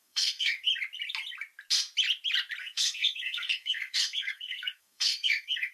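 Budgerigars chirping and chattering: a rapid, high-pitched run of short calls with a few sharp louder chirps and brief pauses.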